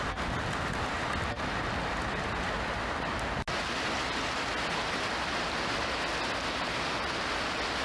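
Steady rush of a fast-flowing river, with some wind on the microphone. The sound drops out for an instant about three and a half seconds in.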